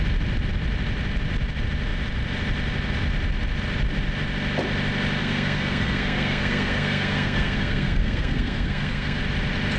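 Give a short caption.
Semi truck's diesel engine idling steadily.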